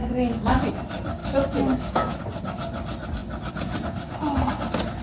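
Quick, irregular rubbing and scraping of kitchen work at the counter, as food is handled on a metal baking tray, under faint voices.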